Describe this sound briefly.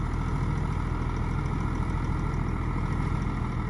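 Heavy diesel engines of earthmoving machines (bulldozer and dump truck) running under work.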